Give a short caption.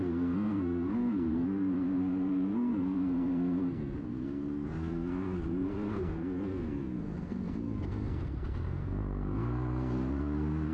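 Motocross bike engine, heard from on board, revving up and dropping back over and over as the rider accelerates, shifts and rolls off around the track.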